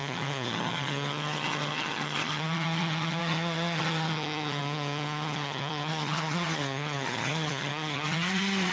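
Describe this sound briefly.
Stihl chainsaw cutting into a wood log.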